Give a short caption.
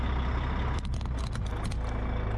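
Truck engine running steadily at low revs.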